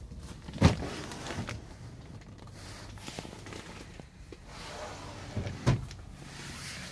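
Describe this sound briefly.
A truck sleeper's plastic workstation lid and drawer being opened and shut by hand: a few knocks and latch clicks.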